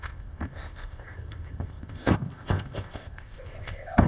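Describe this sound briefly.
Large tractor tyres thudding onto asphalt as they are flipped.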